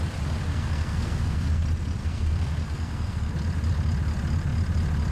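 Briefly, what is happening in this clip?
Four-wheel-drive vehicle's engine running at low revs as it drives slowly across soft sand: a loud, steady, deep rumble.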